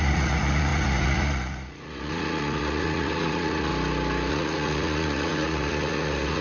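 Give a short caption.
Engine-driven hydraulic power unit of a portable belt conveyor running steadily, driving the belt.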